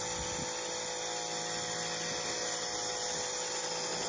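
Greenworks Pro 3000 psi electric pressure washer running under load, its brushless motor and pump whining steadily under the hiss of the high-pressure jet blasting old stain off wooden deck boards.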